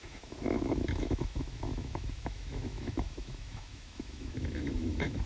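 Muffled underwater sound heard through a camera housing at depth: a steady low rumble of water moving around the divers, with scattered small clicks and knocks as they handle the dive line and kick their fins.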